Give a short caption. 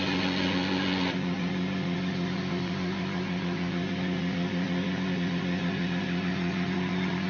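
Cotton candy machine running.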